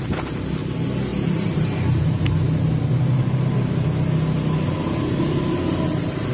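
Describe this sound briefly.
Single-cylinder four-stroke engine of a Honda Megapro-based custom CB, rebuilt to 228 cc with a 70 mm stroke, running on its stand. The note rises and eases a little now and then. This is the freshly assembled engine's running check.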